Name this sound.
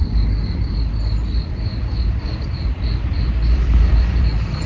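insect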